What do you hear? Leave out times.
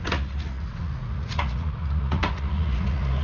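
Rubber door seal being pulled off a VW panel van's door sill and handled, with a few sharp clicks and knocks, over a steady low hum.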